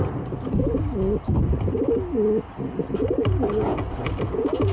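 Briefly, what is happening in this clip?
Domestic pigeons cooing over and over, low coos following one another through the whole stretch, with a few short rustles and taps among them.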